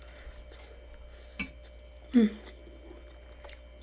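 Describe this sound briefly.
A metal spoon clinking and scraping in a glass bowl of seafood-boil sauce, with scattered small clicks.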